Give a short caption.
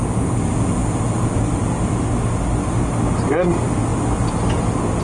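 Steady low machine hum, with a few sharp clicks from pliers and other hand tools working on electrical wire.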